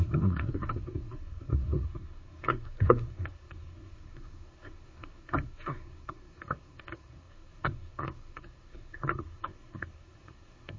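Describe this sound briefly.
Hobie pedal kayak under way: water washing along the hull.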